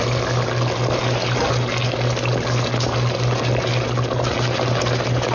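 Pot of beans and cow skin bubbling on the stove while a wooden spoon stirs it, knocking against the pot a few times, the loudest knock right at the start. A steady low hum runs underneath.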